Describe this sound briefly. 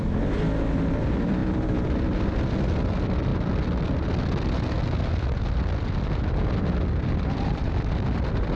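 Polaris RZR side-by-side engine running hard, heard from inside the open cab. Its pitch repeatedly climbs and falls as the driver accelerates and lets off.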